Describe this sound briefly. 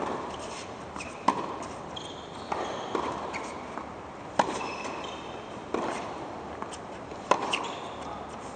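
Tennis ball being hit back and forth in a rally on an indoor hard court.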